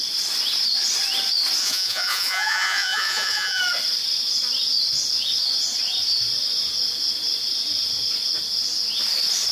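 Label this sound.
insects and rooster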